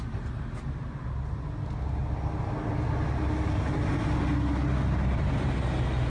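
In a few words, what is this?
vehicle engine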